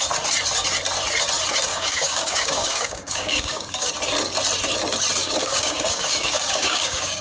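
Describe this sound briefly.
A wooden spatula stirs sugar into a milky liquid in a rice cooker's inner pot, scraping and swishing steadily.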